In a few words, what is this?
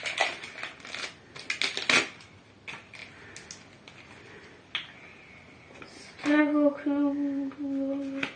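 card packet wrapper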